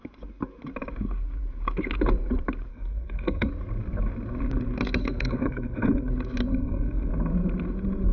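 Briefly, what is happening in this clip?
Steady low rumble of wind on the microphone and tyres on the road from a handlebar-mounted camera as a mountain bike rolls downhill on tarmac.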